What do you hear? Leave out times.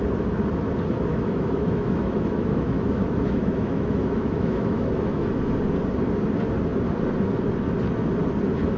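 Propane gas forge burner running with a steady roar.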